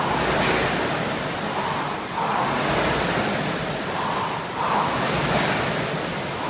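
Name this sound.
rowing machine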